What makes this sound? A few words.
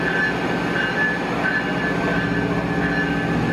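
diesel locomotive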